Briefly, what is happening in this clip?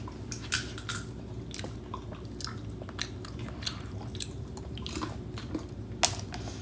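A child chewing orange segments, with irregular wet smacking clicks from the mouth and a steady low hum underneath.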